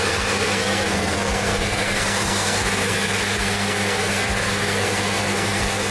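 Matchstick-cut potatoes deep-frying in hot oil in a frying pan: a steady, even sizzle as the batch goes in and is stirred with a spatula, over a low steady hum.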